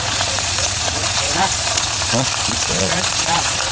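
Pork roasts sizzling as they sear in a hot cast-iron Dutch oven: a steady frying hiss with small crackles and pops.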